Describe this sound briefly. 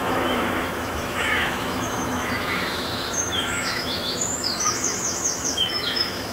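Wild birds calling.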